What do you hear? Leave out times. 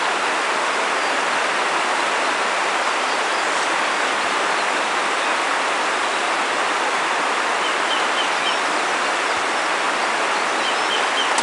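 River water rushing over shallow gravel rapids.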